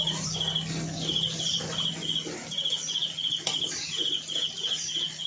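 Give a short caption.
A small animal chirping: one high chirp repeated in quick, evenly spaced short bursts, over a faint hiss and a steady low hum.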